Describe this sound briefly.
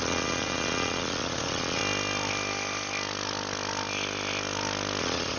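High-speed CNC router spindle running, with a steady mechanical whine while a carbide end mill cuts 5 mm aluminium plate.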